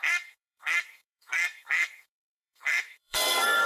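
A duck quacking five times in quick succession, with silence between the quacks. Then, a little over three seconds in, a sharp metallic clang that keeps ringing.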